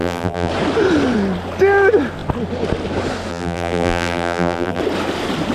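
Water splashing and churning around a landing net as a netted steelhead thrashes in shallow river water. A voice shouts "Dude!" about two seconds in.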